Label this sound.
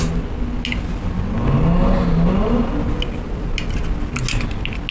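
plastic toy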